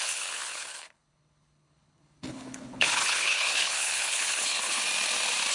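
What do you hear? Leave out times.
Akaido cordless brushless angle grinder driving a chainsaw attachment, its chain cutting through a log: a steady high-pitched motor whine.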